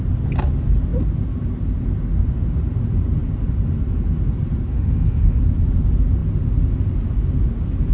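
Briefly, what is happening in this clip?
Steady low rumble of a car's engine and tyres on a snow-covered road, heard inside the cabin.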